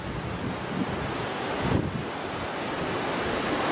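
Fast-flowing floodwater of a swollen wadi rushing past a bridge pier in a loud, steady wash, with wind buffeting the microphone.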